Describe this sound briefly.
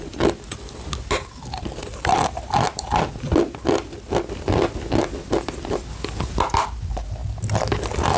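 Dry chunks of white chalk being bitten and chewed.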